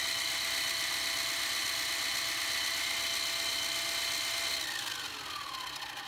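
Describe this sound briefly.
Electric motor spinning up the fan and compressor stages of a 3D-printed turbofan model: a whine comes in, rises in pitch in two steps with a growing rush of air, holds steady.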